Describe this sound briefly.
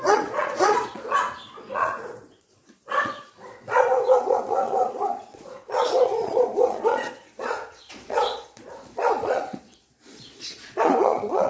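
Dogs barking, yipping and whining in repeated bouts, with short pauses between them.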